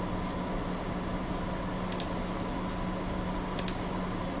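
Computer mouse button clicking twice, about a second and a half apart, each click a quick double tick, over a faint steady hum.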